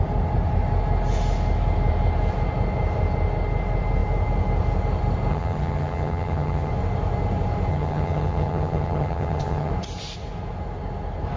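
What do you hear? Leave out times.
EMD SD50-2 diesel locomotive running as it moves a cut of freight cars through a switching yard, with the steady rumble of the rolling cars.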